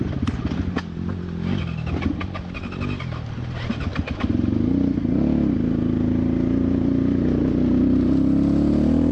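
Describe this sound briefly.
Motorcycle engine running on the road, its revs rising and falling. It is a little quieter.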